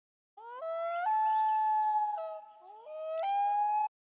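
An animal's long wailing call: held notes that break upward in pitch, sag in the middle and rise again, ending abruptly.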